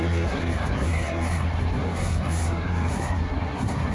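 A paintbrush brushing wood preserver onto bare pine battens: soft repeated bristle strokes over a steady low background rumble, with a couple of light knocks near the end.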